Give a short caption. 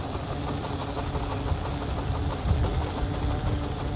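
Halo Rover hoverboard's electric motors whining steadily, the pitch drifting slowly up and down with speed, over a low rumble of the wheels rolling on concrete.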